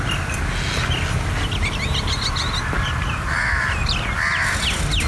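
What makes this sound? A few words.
crow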